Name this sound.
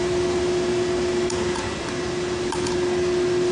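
machine shop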